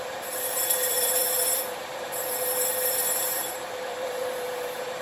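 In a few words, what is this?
file on lathe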